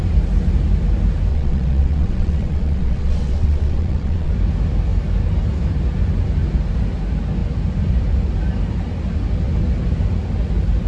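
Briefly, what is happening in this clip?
Steady low rumble of a GO Transit commuter train running along the track, heard from inside a passenger coach.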